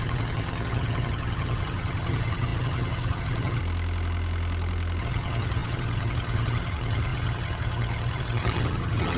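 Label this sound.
boat engine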